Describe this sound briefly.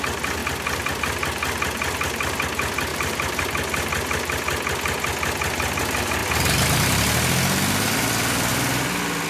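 Ford 3000 tractor's three-cylinder diesel engine idling steadily.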